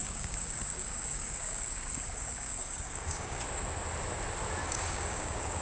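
A steady high-pitched insect drone over a low rumble of road traffic on the bridge overhead, with a couple of faint ticks.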